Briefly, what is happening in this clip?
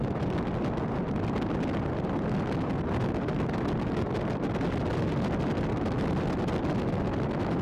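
Loud, steady wind noise on the microphone of a bowrider motorboat running at about 40 mph, mixed with the boat's engine.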